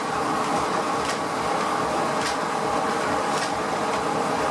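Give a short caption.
Steam-powered sawmill machinery running: a single-cylinder steam engine turning the belts, pulleys and big circular saw, giving a steady clattering hum with light ticks now and then.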